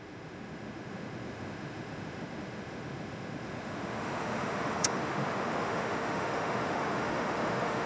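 Sea surf and wind on a shore, a steady wash of noise that fades in and swells louder, with a single brief high click about four and a half seconds in.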